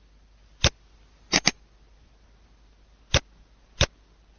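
Computer mouse button clicking: two single clicks, a quick double click about one and a half seconds in, then two more single clicks.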